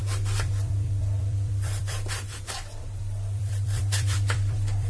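Kitchen knife slicing through long green brinjal and tapping the plastic cutting board, in three short runs of quick cuts. A steady low hum runs underneath.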